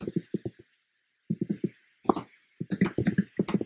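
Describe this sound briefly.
Typing on a computer keyboard: short runs of keystrokes with pauses between.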